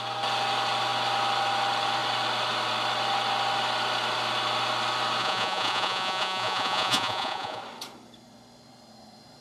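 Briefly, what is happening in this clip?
Vertical milling machine running, its cutter milling across the mating surface of a cast-iron Harley-Davidson Ironhead Sportster cylinder head under power feed.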